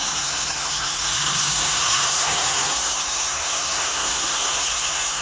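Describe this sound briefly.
Small foldable toy quadcopter (D6HW Phantom) hovering close by, its four propeller motors whirring steadily, the pitch shifting slightly now and then as it holds position.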